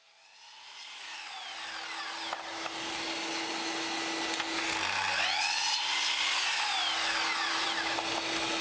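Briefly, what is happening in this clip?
Festool Domino DF 700 EQ joiner running as it cuts mortises in oak, with its dust extractor.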